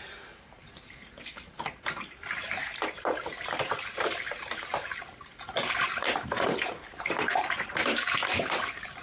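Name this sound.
pouring liquid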